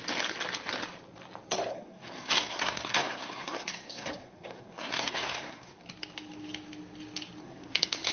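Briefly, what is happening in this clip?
Plastic wrapper of a Maggi 2-Minute Noodles packet crinkling loudly and irregularly as it is handled, broken by two abrupt cuts.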